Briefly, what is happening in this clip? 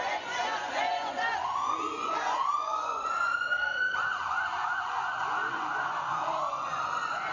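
A crowd of protesters shouting.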